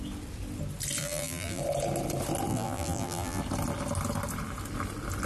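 Warm liquid beer jam poured from a stainless steel pot into a glass jar, the stream splashing as the jar fills. The pour starts suddenly about half a second in.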